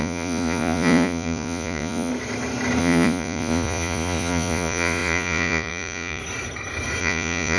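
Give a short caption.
Milling machine's toothed disc cutter slotting a metal workpiece, cutting the teeth of a dog clutch: steady machine running and cutting noise. A low hum comes and goes, and there are a few sharp knocks.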